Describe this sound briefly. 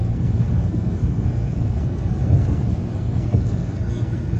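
Steady low rumble of a bus's engine and road noise, heard from inside the moving bus.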